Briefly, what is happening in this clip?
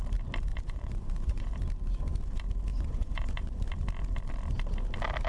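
Car driving on a dirt road, heard from inside the cabin: a steady low rumble of tyres and engine.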